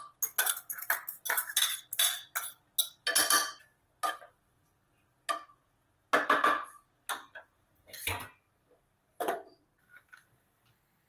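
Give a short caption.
Metal kitchenware clinking: a spoon scraping and tapping ground coconut out of a metal bowl into a cooking pot.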